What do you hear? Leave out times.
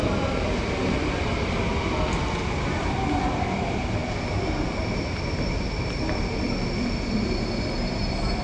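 Downtown Line MRT train pulling into an underground platform, its motors whining and gliding down in pitch as it brakes to a stop.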